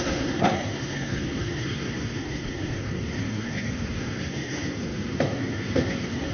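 Automatic wooden clothespin and spring assembling machine running: a steady low hum from its vibratory bowl feeder under sharp clacks from its pneumatic assembly head. Two clacks come at the start, then a pause of several seconds, then a run of about six, roughly two a second.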